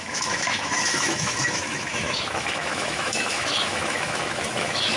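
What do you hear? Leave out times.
A pot of curry bubbling on the boil, with a few clinks of a metal utensil against the pot.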